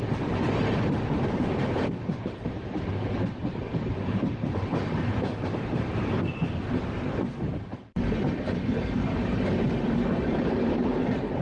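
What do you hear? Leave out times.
Indian Railways passenger coach of the Dehradun–Kathgodam Express running at speed, heard from its open doorway: wheels clickety-clacking over the rail joints under a steady running noise.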